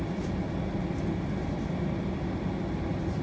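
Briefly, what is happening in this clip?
Steady low rumble inside a Boeing 767-300ER's passenger cabin, with light rattles.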